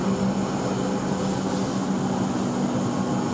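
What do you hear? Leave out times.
Comeng electric suburban train standing at an underground platform, its equipment giving a steady hum with a strong low tone.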